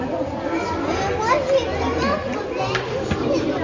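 Indistinct chatter of children's voices, with one short sharp click about two and a half seconds in.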